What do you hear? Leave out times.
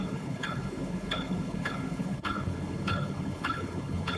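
Pendulum wall clock ticking, an even tick-tock from its escapement as the brass pendulum swings, over a steady low hum.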